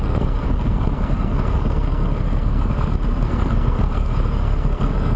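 Piper PA-24 Comanche's piston engine and propeller running steadily at taxi power, a constant low drone heard close up from outside the cowling.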